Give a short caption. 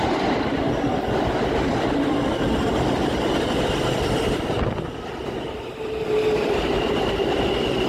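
New York City subway train running on steel rails, a steady rumble.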